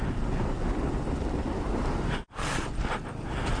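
Strong wind buffeting the microphone of a moving motorcycle, with the bike's engine and road noise underneath. The sound drops out abruptly for an instant about halfway through.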